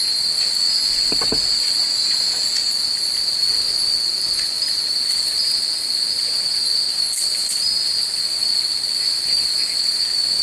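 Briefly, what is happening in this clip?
A steady, shrill chorus of night insects holding two high continuous pitches.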